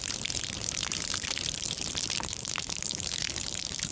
Soundscapes > Urban
Chorro de agua en poza
Water sound striking on a water surface.
field, Puchuncavi, water, recording, South, Chile, Valparaiso, America